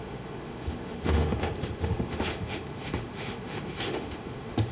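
Rolling pizza cutter being pressed and worked through a thick deep-dish pizza crust, giving a string of irregular crunching clicks and knocks, the loudest about a second in.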